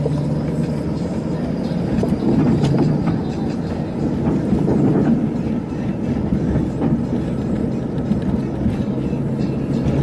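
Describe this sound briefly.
Road and engine noise inside a moving car: a steady low rumble.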